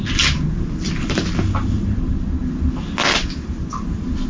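Light clicks and handling noise from hands working on a rifle scope and its small parts, with one sharper click a little under three seconds in.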